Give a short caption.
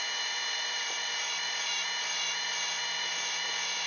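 Electric buffing machine with cloth buffing wheels running steadily at speed, a pipe shank cap held against the spinning wheel for buffing.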